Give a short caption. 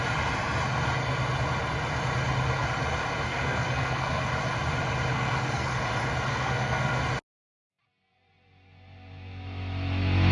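The 1930 American LaFrance fire engine's T-head engine running steadily with a low hum.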